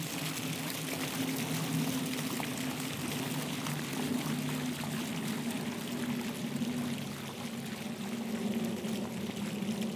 The Jef Denyn fountains. The stream is completely aleatory. At the beginning, a worried moorhen.